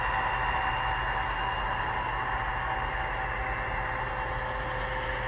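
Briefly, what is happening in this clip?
Model freight train, led by four diesel locomotive models, running along the layout track with a steady rolling drone and faint steady tones.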